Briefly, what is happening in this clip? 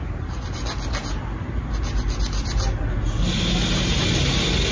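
Hand nail file rubbing back and forth across a toenail in quick, faint strokes.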